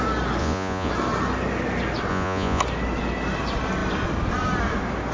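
Crows cawing a few times, with the clearest caws near the end, over a steady low background hum. A single sharp click about two and a half seconds in.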